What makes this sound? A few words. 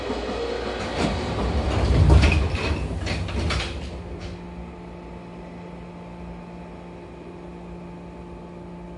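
train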